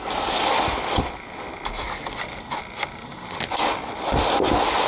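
Rustling of a paper instruction booklet being handled, with a few light taps and clicks.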